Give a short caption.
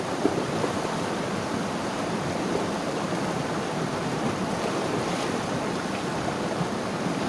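Stream water rushing over rocks in small rapids.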